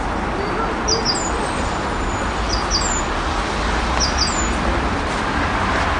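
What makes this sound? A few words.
bird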